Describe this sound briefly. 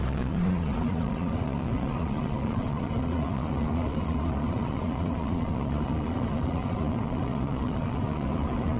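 A steady engine-like drone.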